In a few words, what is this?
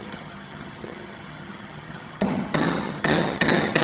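hammer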